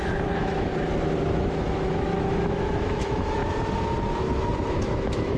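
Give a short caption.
Sodi RT10 rental kart engine at racing speed, heard from the driver's seat. Its pitch climbs slowly along the straights and drops sharply several times as the throttle is lifted for corners.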